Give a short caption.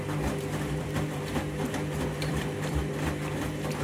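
Candy front-loading washing machine in its rinse cycle: the motor hums steadily as the drum turns, with water splashing and sloshing against the door glass in quick, irregular ticks.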